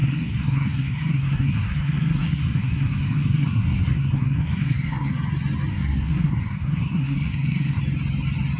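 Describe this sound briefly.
Steady low drone of distant motor traffic, unbroken, with a couple of faint ticks.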